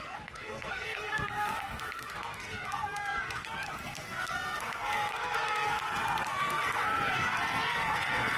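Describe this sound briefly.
Crowd of spectators shouting and cheering at a horse race, many voices at once.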